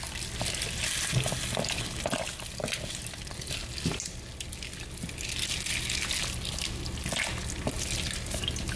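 A spoon stirring carrots into a thick tomato-based stew in a slow cooker: irregular wet squelches and short clicks over a faint steady hum.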